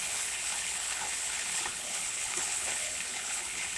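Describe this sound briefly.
Pork pieces, sliced onion and bell peppers sizzling in a nonstick pan while being stirred with a spatula, with a few sharp clicks of the spatula against the pan. The peppers get only a brief stir-fry so they keep their crunch.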